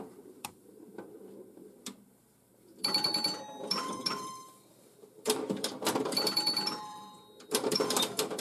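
1978 Bally Black Jack pinball machine in play: clacks of flippers, bumpers and targets, the ball rolling, and short ringing scoring sounds. These come in several bursts with brief lulls between.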